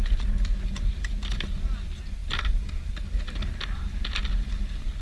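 Irregular clicks and scrapes of skis and ski poles on hard-packed snow, the sharpest about two and a half seconds in and again near four and a half, over a steady low rumble on the head-mounted camera's microphone.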